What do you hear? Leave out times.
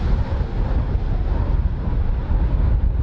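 Aegean Airbus A321 jet airliner on final approach.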